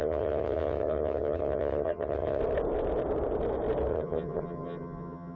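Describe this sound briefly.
Loud, steady rush of wind buffeting the microphone of a Denver ACK-8058w action camera on a moving bicycle.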